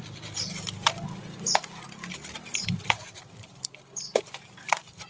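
Dry sand-cement chunks crunching and crumbling in bare hands, with gritty pattering and scattered sharp crackles as the grit falls into a plastic bowl.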